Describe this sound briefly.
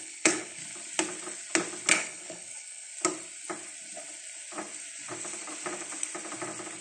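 Tomatoes, onions and fermented black beans (tausi) sizzling as they are sautéed in a frying pan, with a metal spoon stirring them and knocking and scraping against the pan at irregular moments throughout.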